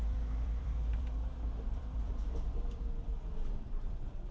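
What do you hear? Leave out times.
Solaris Urbino 18 articulated city bus running, heard from inside: a steady low engine rumble with a tone that slowly rises and falls as the bus moves.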